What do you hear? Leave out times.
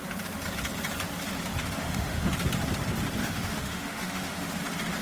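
Kubota DC70 Plus combine harvester's 70 hp engine and threshing machinery running steadily as it drives through the rice crop with its header down.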